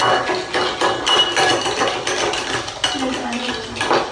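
Metal fork clinking and scraping against a bowl as a mixture is stirred, in irregular knocks with short ringing.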